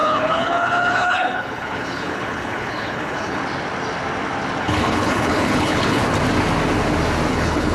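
Steady outdoor background noise with one pitched tone, rising slowly, lasting about a second and a half at the start, then a steady low hum from about five seconds in.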